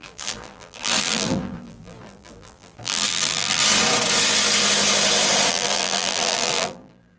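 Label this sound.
chainsaw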